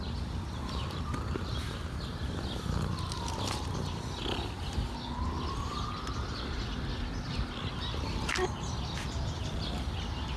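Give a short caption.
Ginger-and-white cat purring while being stroked, a low steady rumble.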